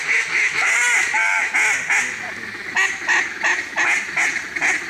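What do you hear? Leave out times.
Hunters blowing cut-down duck calls at mallards: long, loud runs of rapid quacks and chatter.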